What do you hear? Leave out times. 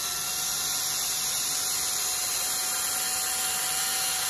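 Cordless drill spinning a foam polishing pad over car paint with coarse polish, run slowly with light pressure. The motor whines at a steady speed for most of the time.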